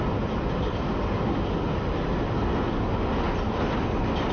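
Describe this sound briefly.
Piccadilly line 1973 Stock tube train running at speed, heard from inside the carriage: a steady, loud noise of wheels on rails with a faint steady whine.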